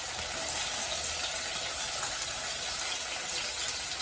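Sliced onions and tomatoes frying in olive oil in a pan, giving a steady sizzle.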